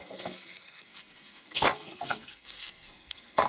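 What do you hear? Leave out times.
A blade chopping into a wooden pole.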